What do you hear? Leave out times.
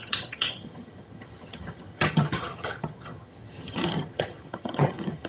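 Small hard plastic toys, a miniature tea set's cups, plates and cutlery with little figures, clicking and clattering as they are handled and set down on a wooden tabletop. The clicks come in irregular runs with short pauses between them.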